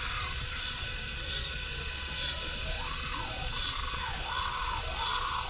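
Small electric patterning machine running with a steady high whine as it cuts a decorative pattern into a silver bangle. Its pitch rises and falls in short arcs several times in the second half, with a bigger rise and fall near the end.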